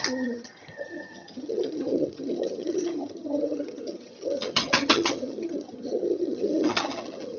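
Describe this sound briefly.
Qasoori (Kasuri) jaldar pigeons cooing almost without pause, several birds calling over one another. Short bursts of sharp rattling break in several times.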